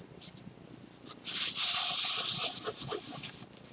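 A paper tissue rustles as it is rubbed over gloved fingers to wipe them clean. The burst lasts about two seconds and has a few short squeaks in it.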